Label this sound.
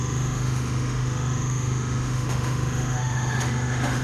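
rooster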